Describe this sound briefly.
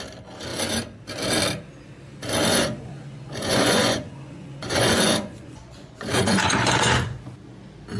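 A flat metal file rasping across the steel cutting edge of a hand adze blade to sharpen it. About ten slow, separate strokes.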